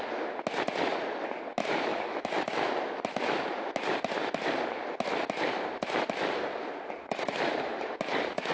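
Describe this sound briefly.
Fireworks display: aerial shells bursting in a rapid, unbroken string of bangs over a dense wash of noise.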